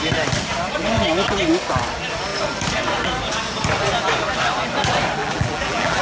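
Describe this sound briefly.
A volleyball bouncing on and being slapped against a hard concrete court. It makes about eight sharp, irregular smacks, under the chatter of players and spectators.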